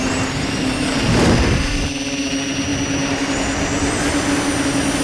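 Tricopter's electric motors and propellers whining steadily, picked up by its onboard camera. About one and a half seconds in there is a brief louder rush of air and motor noise, and the high whine rises in pitch later on.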